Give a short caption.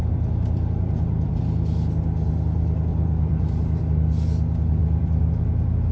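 Truck exhaust through an 8-inch Cherry Bomb glasspack muffler, heard from inside the cab while driving. The engine drones steadily, its pitch stepping up and down a few times as the truck changes speed.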